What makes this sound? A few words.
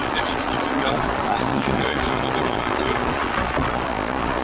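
car engine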